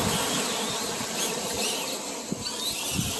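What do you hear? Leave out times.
Axial SCX24 micro RC crawler's small brushed electric motor and gears whining steadily as it drives through loose sand.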